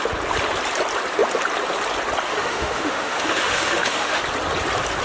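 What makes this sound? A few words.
river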